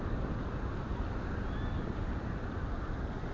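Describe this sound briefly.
Wind buffeting the microphone over a steady rush of surf and moving water.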